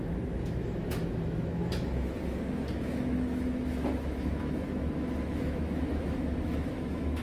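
A passenger ferry's engines running steadily under way, heard inside the cabin as a continuous low rumble with a steady hum, and a few light knocks.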